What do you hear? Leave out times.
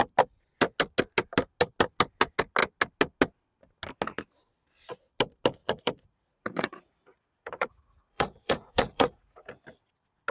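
Plastic lead dresser beating sheet lead to dress it into shape.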